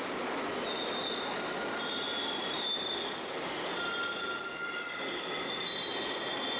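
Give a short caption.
New York City subway train on the (7) line pulling into a station, its wheels squealing in many short high squeals over a steady rumble.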